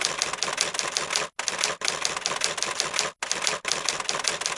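Typewriter keys clacking, about six strikes a second, in runs broken by short pauses.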